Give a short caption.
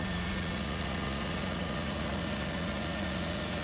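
Front-loading garbage truck's diesel engine revved up to drive the hydraulics while the forks hold a dumpster up over the cab, a steady hum.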